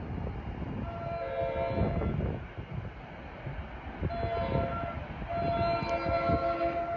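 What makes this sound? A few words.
train horn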